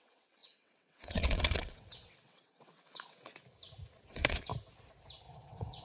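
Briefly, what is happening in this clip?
Parakeets chirping in short, high calls repeated throughout.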